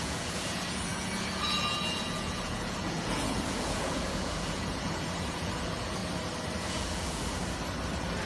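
Industrial machine with electric motors running: a steady mechanical hum and whir, with a brief high whine about one and a half seconds in.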